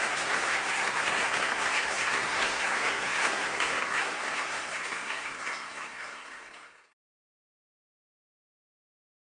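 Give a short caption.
Audience applauding.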